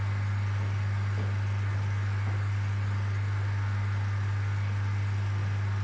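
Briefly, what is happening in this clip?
Steady low electrical hum from running aquarium equipment, with a soft, even hiss of circulating water beneath it.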